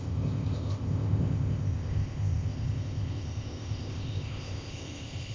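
CSX double-stack intermodal freight train cars rolling past: a loud, steady low rumble that swells and eases slightly as the cars go by.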